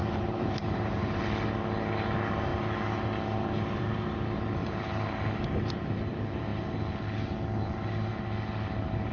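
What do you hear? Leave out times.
Belarus MTZ 3022 tractor's diesel engine running steadily under load while pulling a disc harrow through the soil.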